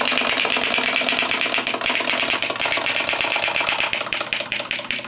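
Wind-up chattering-teeth toy clattering across a hard tabletop: a rapid, even run of clicks.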